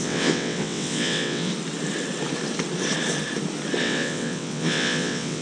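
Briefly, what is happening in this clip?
A person breathing in a steady rhythm.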